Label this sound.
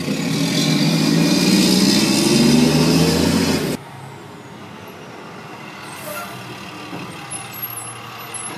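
garbage truck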